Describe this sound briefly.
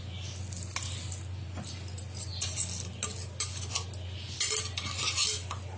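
Steel slotted spoon scraping and clinking against the inside of a stainless-steel mixer-grinder jar while ground kebab mixture is scooped out, in irregular scrapes and sharp clicks. A steady low hum runs beneath.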